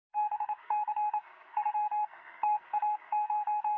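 Morse code: a single beeping tone keyed on and off in short and long pulses over a steady radio-like hiss, starting about a third of a second in.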